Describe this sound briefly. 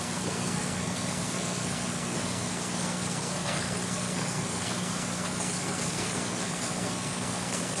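Steady low hum of an aquarium pump running, under a constant watery hiss.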